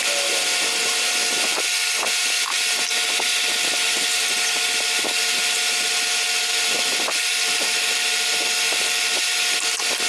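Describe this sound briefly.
Light taps, clicks and scrapes from pen, ruler and cardboard being worked on a wooden workbench, over a steady hum and hiss of shop background noise.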